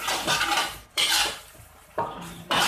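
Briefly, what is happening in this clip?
Slotted metal spatula and ladle scraping and stirring coconut milk into a thick spice paste in an aluminium wok.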